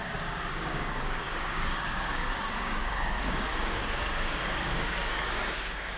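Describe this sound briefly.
Diesel Mercedes-Benz Atego box truck driving slowly past close by.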